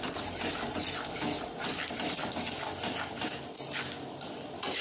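Whole cumin seeds, dried red chillies and bay leaves sizzling and crackling in hot mustard oil in a kadai, with a metal spatula stirring and scraping against the pan, a few sharper knocks near the end.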